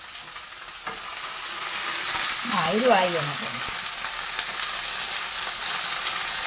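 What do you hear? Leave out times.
Cauliflower pieces frying in hot oil in a kadai, sizzling steadily as a spatula stirs them.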